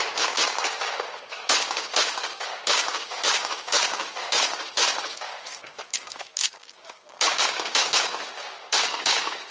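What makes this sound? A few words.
pistol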